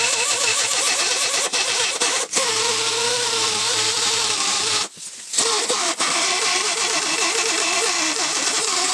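Die grinder with a pointed carbide burr grinding into cast iron, its whine wavering in pitch as the burr loads and unloads, with a few short breaks. The burr is hogging out a V-groove along a crack in a broken cast-iron lathe handle to prepare it for brazing.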